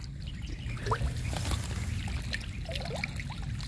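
Shallow lake-edge water trickling and lapping, under a steady low rumble, with a few faint short chirps.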